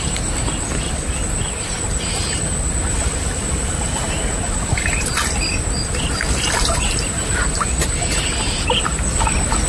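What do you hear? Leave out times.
Outdoor ambience: a steady, thin, high-pitched whine, with runs of short repeated chirps and a few sharp clicks and taps.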